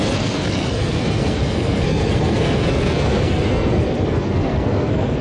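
Steady wind rush buffeting the helmet microphone, with a low rumble underneath, as a snowmobile skims at speed across open lake water.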